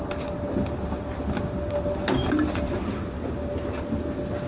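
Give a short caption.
Steady hum of a commuter train's carriage, with scattered small knocks and clicks.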